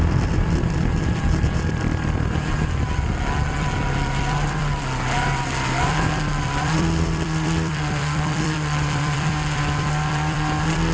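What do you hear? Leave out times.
Electric motor and propeller of a Beast 60E radio-controlled aerobatic plane, heard from its own onboard camera, running at varying throttle as it moves on the grass.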